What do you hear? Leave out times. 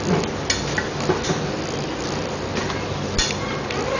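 Cockatiel bathing on a ceramic plate: water splashing and wet wings flapping, with scattered knocks and clicks on the plate.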